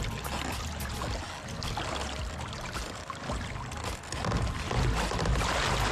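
Water lapping around a kayak with wind buffeting the microphone as a low rumble, growing louder and gustier about four and a half seconds in.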